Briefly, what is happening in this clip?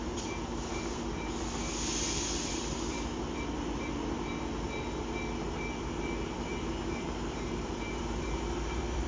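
Diesel passenger locomotive idling at a standing train, a steady low hum.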